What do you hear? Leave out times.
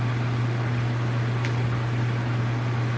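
Room tone: a steady low hum under an even hiss, with a couple of faint ticks.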